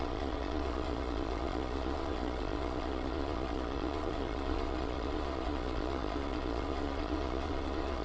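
R-410A heat pump outdoor unit running steadily, its compressor making a harsh, 'full of rocks' sound over a steady hum. The compressor is barely pumping and drawing only 3.6 amps, which the technician takes for an internal mechanical failure.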